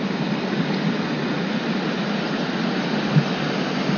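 Steady rushing hiss of the creek's running water, with one light knock about three and a half seconds in.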